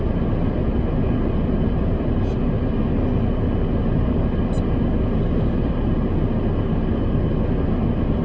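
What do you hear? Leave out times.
Steady low rumble with a faint hum inside a car's cabin, as from the car running while parked.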